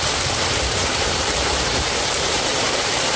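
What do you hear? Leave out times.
Heavy rain falling on a tarp and on wet surfaces, a dense steady hiss.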